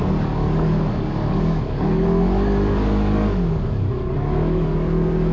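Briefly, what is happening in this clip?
Polaris RZR 1000 side-by-side's parallel-twin engine, heard from the driver's seat while driving, the revs rising and falling again and again as the throttle is opened and closed. A few short knocks come in among the engine sound.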